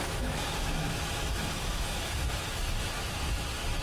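Water gushing and splashing across a flooding tiled floor, a steady rushing hiss with irregular low thuds.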